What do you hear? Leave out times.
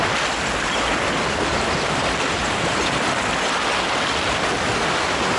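Small waves lapping and washing onto a sandy beach, with wind on the microphone.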